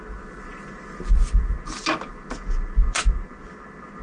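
A few light knocks and clicks of small objects being handled and set down on a wooden desk, the sharpest about two and three seconds in.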